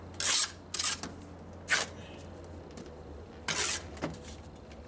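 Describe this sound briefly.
Steel trowel scraping rapid-set mortar against clay tile block as it is packed into a hole in the wall: several short scrapes at irregular intervals.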